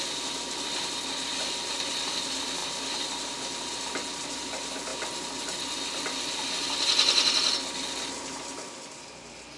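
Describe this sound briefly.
Metal lathe started with a clunk, its motor and spindle running steadily while a boring bar takes a thread-chasing pass inside the bore of a four-jaw chuck.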